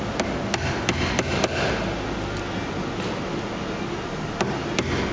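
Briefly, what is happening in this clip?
Mallet striking the handle of a Rali Shark wood chisel, chopping a mortise in a block of wood. Sharp taps come in quick runs of three to five, with short pauses between the runs.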